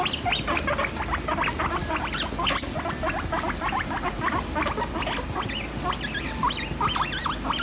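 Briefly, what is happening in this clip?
Guinea pigs calling with a continuous run of short, rapid purring and rumbling sounds as they size each other up during bonding. In guinea pigs, such rumbling goes with dominance challenging.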